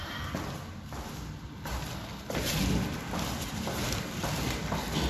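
Footsteps on stairs, a steady run of steps about two a second.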